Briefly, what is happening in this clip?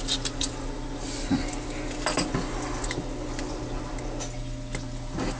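Sharp metal clicks and clinks at irregular intervals as a steel padlock body and its small loose parts are handled and worked with a hex key during disassembly.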